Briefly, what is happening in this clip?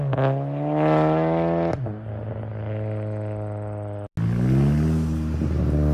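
Turbo-swapped VW MK6 GLI's turbocharged four-cylinder under full-throttle acceleration.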